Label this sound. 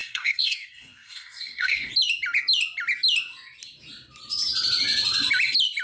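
myna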